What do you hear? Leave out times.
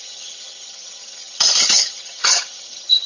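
Metal wok ladle and tongs clinking against steel woks while stirring noodles: one sharp clink.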